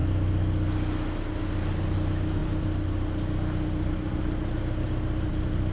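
Narrowboat's diesel engine running steadily at cruising speed, an even low hum with no change in pace.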